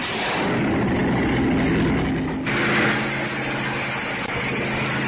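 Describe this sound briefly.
Racing V8 on an engine dynamometer running loud and steady, held at a constant speed with no change in pitch.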